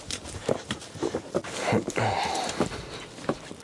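Footsteps scuffing and clicking on rocky ground, with a dog sniffing close by.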